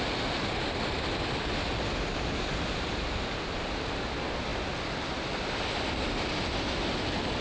On the coast, Sound of the waves, tide, Traffic sound
Pingtung County, Taiwan, 23 April 2018